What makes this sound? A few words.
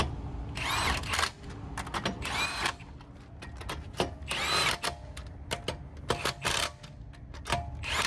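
impact wrench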